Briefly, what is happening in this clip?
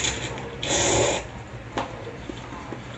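A person slurping noodles off chopsticks: a string of short slurps.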